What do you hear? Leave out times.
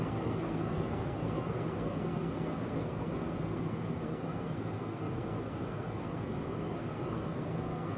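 Ventilation fans running: a steady rush of air with a low hum.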